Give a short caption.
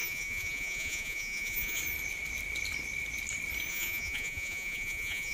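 Several cats eating wet food from a hand-held pouch: faint licking, chewing and lip-smacking with occasional small clicks. A steady high-pitched trill of night insects runs underneath.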